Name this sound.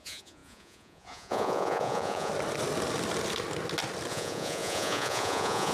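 skateboard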